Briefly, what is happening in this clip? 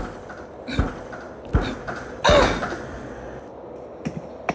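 Fist thumps against a vending machine, made as Foley.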